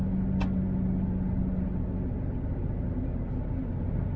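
MAN TGX truck engine running under way, with a steady low rumble from the engine and road. Its steady note fades about two seconds in and a slightly higher note comes in later. There is a single sharp click about half a second in.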